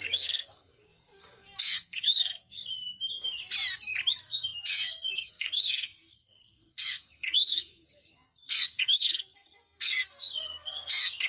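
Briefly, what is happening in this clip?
Oriental magpie-robin singing in an agitated, fighting-mood way: loud, harsh, rapid phrases of sharp sweeping whistles and chattering notes, the rough 'shooting' calls (tembakan) that kacer keepers prize, repeated again and again with brief pauses.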